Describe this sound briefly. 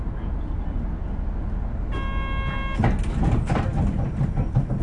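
Hino Blue Ribbon City city bus idling at a stop, engine humming steadily.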